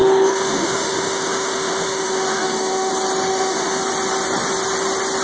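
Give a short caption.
Almco spindle finishing machine and FANUC robot running.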